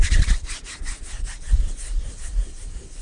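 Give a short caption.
Close-miked ASMR rubbing and brushing: fast, dense scratchy strokes.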